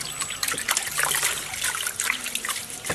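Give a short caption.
Water trickling and dripping, with many small irregular splashes and clicks.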